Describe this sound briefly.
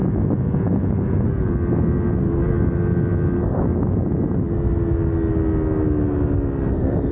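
Kawasaki Ninja 250R's parallel-twin engine running hard under way; its note holds steady.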